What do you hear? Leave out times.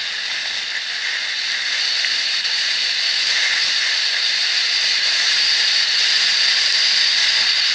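Kick scooter's wheels rolling on damp asphalt, a steady hiss heard from a camera on the scooter.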